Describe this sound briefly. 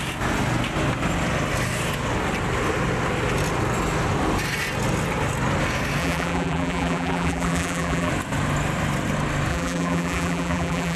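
Volvo asphalt paver's diesel engine running steadily under work, a constant low drone.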